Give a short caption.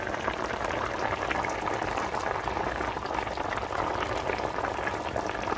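Pot of thick beef and potato curry boiling hard.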